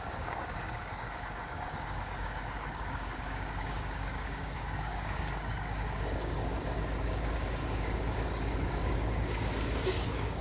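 Heavy truck's engine running steadily inside the cab, with road noise, growing louder from about halfway through. A short hiss of air near the end.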